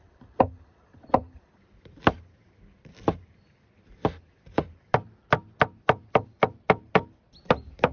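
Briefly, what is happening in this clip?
Knife chopping button mushrooms on a wooden cutting board.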